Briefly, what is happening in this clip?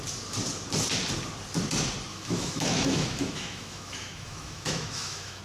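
Aikido partners taking breakfalls onto tatami mats.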